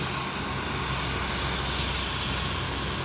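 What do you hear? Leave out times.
Light turbine helicopter running on the ground: a steady engine and rotor noise with a high whine.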